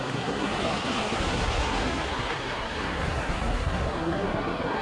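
Ocean surf breaking and washing up a sandy beach, a steady hiss of water, with wind rumbling on the microphone for a couple of seconds in the middle.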